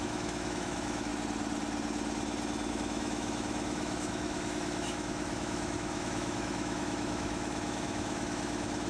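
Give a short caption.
Mack Granite garbage truck's diesel engine running steadily at idle while it powers the hydraulic knuckle-boom crane lifting a loaded Bagster bag. The steady hum shifts in pitch briefly a few times.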